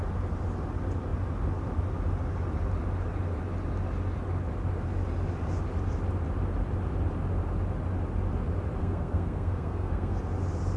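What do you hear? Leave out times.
Steady low rumble of ship engines holding one deep hum, from a harbour tug pushing a frigate in to dock.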